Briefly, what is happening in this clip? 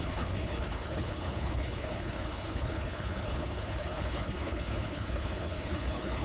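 Steady, even mechanical running noise, like an engine or machinery, with a faint steady hum and no change throughout.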